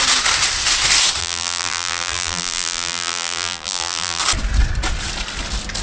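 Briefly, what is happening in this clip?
Aluminium foil crinkling and crackling as sheets are spread out and smoothed flat by hand, with many sharp little crackles.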